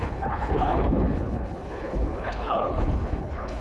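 Crowd noise in a large hall with scattered shouts, and a heavy thud from the wrestling ring about a second in.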